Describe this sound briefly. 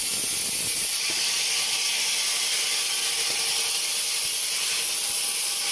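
Sawmill band saw cutting lengthwise through a teak log as the carriage feeds it past the blade: a loud, steady hiss with a high whine over the motor.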